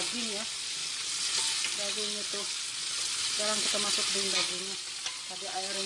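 A metal ladle stirring chicken in sauce in a stainless steel pot on the stove, over a steady sizzling hiss from the cooking food. The ladle clicks against the pot's side a few times.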